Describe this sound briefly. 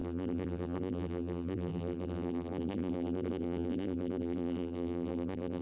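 Model 08 diesel shunter running along the track, heard from a camera riding on it: a steady motor and wheel rumble, with irregular sharp clicks as the wheels cross rail joints and points.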